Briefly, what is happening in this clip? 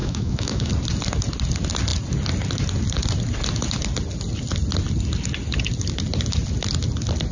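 Wood campfire crackling, with frequent sharp pops scattered throughout.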